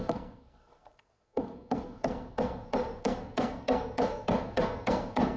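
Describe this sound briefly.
Claw hammer driving nails to fasten an electrical box to a wooden wall stud. A few separate taps come first.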